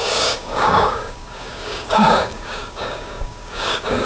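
A man breathing hard in sharp gasps, four breaths, the loudest about two seconds in with a short voiced catch: the breathing of someone dizzy and distressed.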